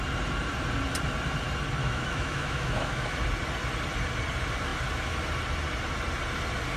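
Steady car noise heard from inside the cabin: a low engine and road hum as the car drives slowly.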